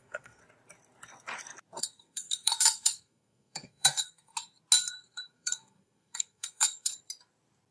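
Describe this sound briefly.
Laboratory glassware clinking: a run of light taps and clinks with a short high ring, as a glass thermometer and beakers knock together.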